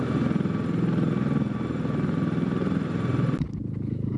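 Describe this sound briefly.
CH-53E Super Stallion helicopter noise: the fast pulsing of rotor blades under a steady turbine whine.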